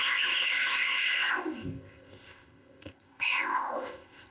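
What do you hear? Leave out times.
Domestic cat meowing.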